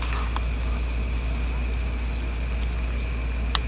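A steady low hum with a faint high whine underneath light scraping of a metal spatula turning cooked biryani rice in a pan, and one sharp tap of the spatula near the end.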